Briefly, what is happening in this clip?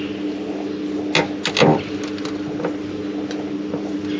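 Steady low hum of an electric trolling motor.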